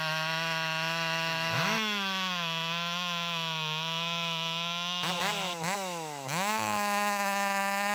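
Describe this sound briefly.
Two-stroke chainsaws running hard through log cuts.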